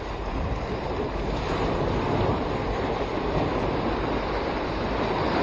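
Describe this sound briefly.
Sea waves washing and breaking against the concrete blocks of a breakwater in a steady rush, with wind buffeting the microphone.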